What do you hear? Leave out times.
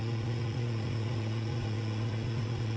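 Massey Ferguson 860 combine's diesel engine and threshing machinery running steadily at harvest, a constant engine hum.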